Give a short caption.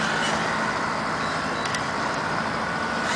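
A hooked muskie swirling at the surface beside the boat.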